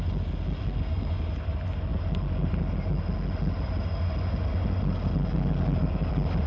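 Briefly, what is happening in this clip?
Freight train with diesel locomotives running past with a steady low rumble, growing gradually louder as it draws nearer.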